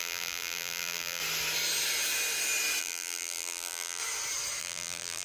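Steady hissing, whirring machine noise with a faint low hum, running evenly without a break.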